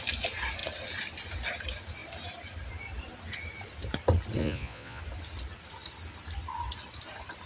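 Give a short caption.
Clay pot of fish boiling over a wood fire: a steady patter of small crackles and pops from the fire and the bubbling broth. Short farm-animal calls sound a couple of times in the background.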